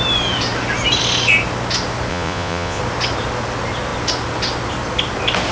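Small songbirds calling: short, sharp chip notes spaced irregularly, with a couple of short falling whistles and a brief twitter about half a second in.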